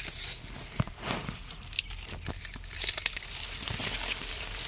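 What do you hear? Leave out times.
Dry leaves and pearl millet stalks rustling and crackling as a rhesus macaque rummages among the plants.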